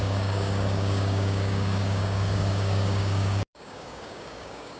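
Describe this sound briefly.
Motorboat engine droning steadily, a low hum with overtones.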